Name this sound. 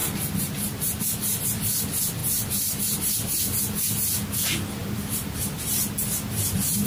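paintbrush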